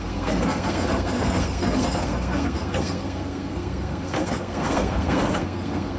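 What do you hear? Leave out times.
Diesel engines of an MST crawler excavator and a Komatsu D85EX crawler bulldozer running together under load. Repeated knocks and clatter come from steel tracks and from rock being broken and scraped out of the cut by the excavator bucket.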